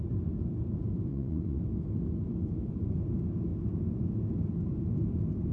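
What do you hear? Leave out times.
Inside the cabin of a jet airliner during takeoff and initial climb: the engines at takeoff power and the rushing air make a steady, loud low rumble.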